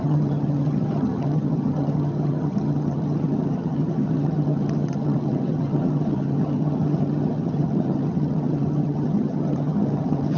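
Steady low rumble inside the cabin of an Airbus A330 airliner rolling along the ground after landing.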